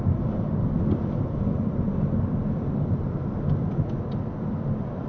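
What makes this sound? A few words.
car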